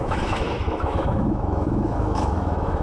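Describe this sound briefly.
Motorcycle engine running at idle with a low, even pulse.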